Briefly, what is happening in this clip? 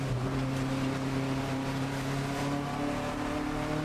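Alfa Romeo 1750 GTV's twin-cam four-cylinder engine at racing speed, heard from inside the cabin.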